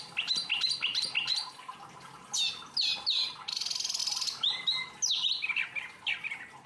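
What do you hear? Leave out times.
Caged wambi mini songbird singing in bursts of fast, rattling trills and chattering phrases, broken by pauses and single short down-slurred whistles.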